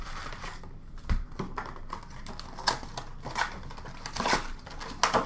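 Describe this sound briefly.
Cardboard retail box of hockey card packs being torn open, with the packs pulled out and set down: irregular tearing and rustling of paper and cardboard, with sharp taps.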